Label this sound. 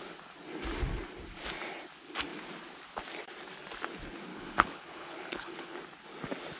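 songbird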